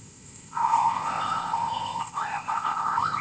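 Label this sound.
air rifle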